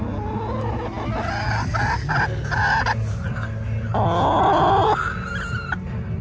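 Hens clucking and squawking, with a louder, harsher call about three and a half seconds in.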